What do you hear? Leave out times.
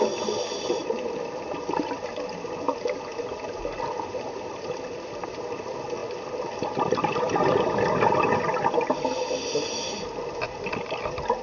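A scuba diver's breathing through a regulator, heard underwater.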